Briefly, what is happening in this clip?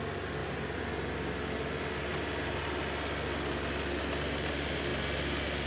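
Tractor engine running steadily as it pulls a rotary tiller through a flooded rice paddy, growing louder as it comes closer.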